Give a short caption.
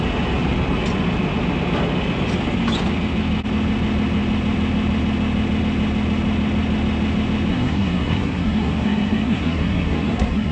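Farm tractor engine running steadily.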